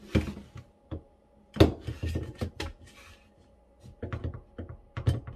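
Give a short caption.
Plastic and paper magazine file holders being handled and set down on a stone kitchen countertop: scattered knocks, taps and scrapes in irregular clusters, over a faint steady hum.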